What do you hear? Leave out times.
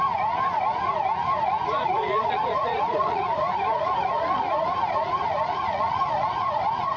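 Several police vehicle sirens wailing in a fast warble, overlapping one another without a break, over traffic noise and the murmur of onlookers' voices.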